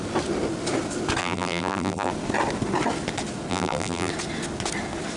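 A hot metal screw lid being twisted shut on a glass canning jar held in a cloth: faint, irregular clicks and scrapes of the lid and handling, as the freshly sterilised jar is sealed.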